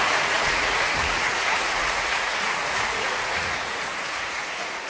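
Concert-hall audience applauding, gradually fading out.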